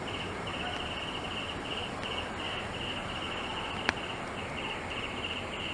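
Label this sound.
insect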